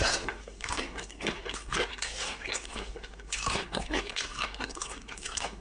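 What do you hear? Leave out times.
Close-miked chewing of a breaded chicken burger: irregular crunches and wet mouth clicks as the crispy coating and bun are chewed.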